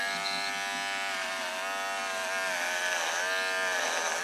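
Electric hair clipper running with a steady buzz. Its pitch dips briefly a few times as the blades are pressed into the beard and cut.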